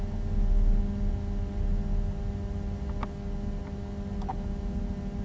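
Steady electrical hum over a low rumble, with a few faint clicks about halfway through.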